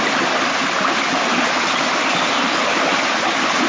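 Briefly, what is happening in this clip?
Shallow rocky stream running steadily, water rushing over and between stones.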